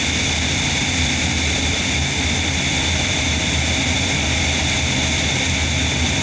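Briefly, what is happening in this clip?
An electric-powered DHC-2 Beaver floatplane in level flight, heard from a camera under its wing: a steady propeller and airflow rush with a constant high whine over it.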